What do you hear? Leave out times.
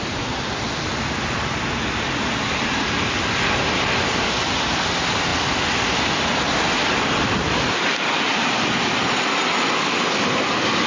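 Jet airliner engines running in heavy rain: a steady rushing noise mixed with the hiss of rain and water spray.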